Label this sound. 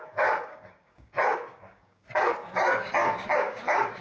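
dog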